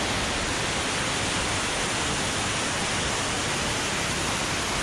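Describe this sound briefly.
Waterfall rushing steadily and loudly, likely the Giessbach falls.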